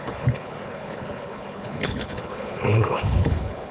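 Small clicks and a dull metal thud about three seconds in as a valve spring on a small motorcycle cylinder head is pressed down with a box spanner, seating the valve keys. A faint high steady buzz runs underneath.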